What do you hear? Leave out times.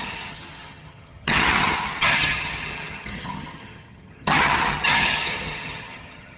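A frontenis rally.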